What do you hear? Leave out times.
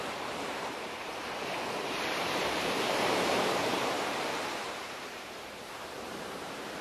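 Small sea waves breaking and washing up a sandy beach.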